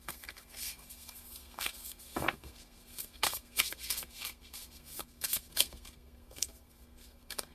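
A deck of oracle cards being shuffled by hand: an irregular run of soft card flicks and slaps, over a faint steady hum.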